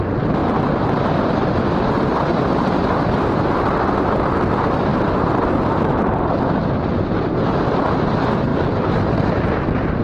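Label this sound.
wind noise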